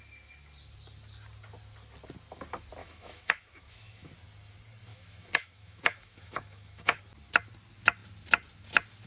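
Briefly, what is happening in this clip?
Kitchen knife slicing red onions on a wooden cutting board.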